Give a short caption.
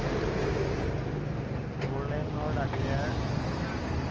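Busy road traffic: engines running as cars and trucks pass close by, with vehicle horns honking several times.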